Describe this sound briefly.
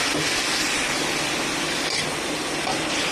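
Potato and cauliflower sizzling in oil in a steel wok while a steel spoon stirs them, clinking and scraping against the pan a dozen or so times.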